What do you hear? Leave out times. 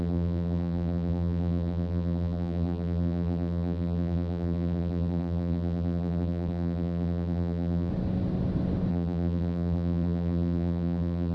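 In-cabin sound of a 2022 Renault Arkana TCe 140 accelerating near its top speed of about 200 km/h: the 1.3-litre turbocharged four-cylinder engine drones at a steady pitch over heavy wind and tyre noise.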